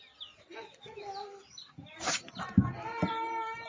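Small birds chirp for the first two seconds. Then comes a brief rush of noise and a thump, and about three seconds in a rooster gives one long crow.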